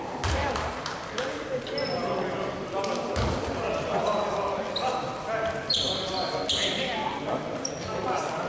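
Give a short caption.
Basketball game in a large gym.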